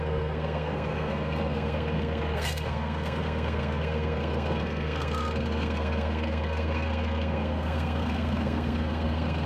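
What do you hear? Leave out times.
Kioti DK40 tractor's diesel engine running steadily, driving a Woodland Mills WG24 PTO stump grinder.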